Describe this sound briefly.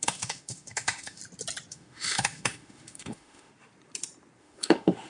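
Typing on a computer keyboard.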